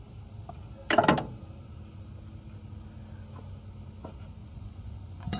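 A short, loud metallic clank about a second in and a lighter knock near the end, from tools or parts being handled at the mower's belt and pulley, over a low steady hum.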